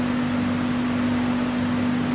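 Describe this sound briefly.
A steady low hum, one unchanging tone with no other sound over it.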